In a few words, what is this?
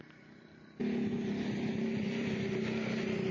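engine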